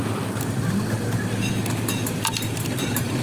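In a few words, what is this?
socket wrench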